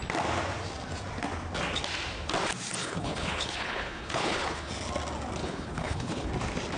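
Skateboard doing flatground tricks on a smooth hard floor: wheels rolling, broken by several sharp tail pops and board landings, the clearest about two and a half and four seconds in. The sound echoes in a large underground hall.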